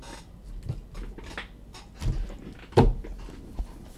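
Hands gathering and squaring a stack of sleeved trading cards on a table: a series of soft knocks and clicks, the loudest right at the start and about three seconds in.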